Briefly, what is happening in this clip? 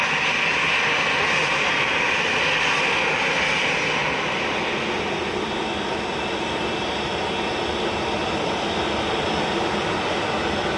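Airliner engines running, a steady loud noise.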